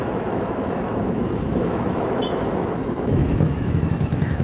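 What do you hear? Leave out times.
A motor vehicle's engine runs under road and wind noise while on the move, its note stepping up and down with speed.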